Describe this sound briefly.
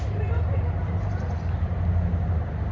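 A steady low rumble.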